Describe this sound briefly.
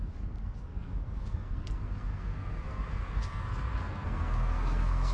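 City street traffic noise with a constant low rumble.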